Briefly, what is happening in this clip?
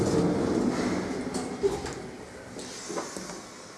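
Koch traction elevator, modernised by Zippels Aufzug Dienst, with the car's sliding doors running and clunking at the landing.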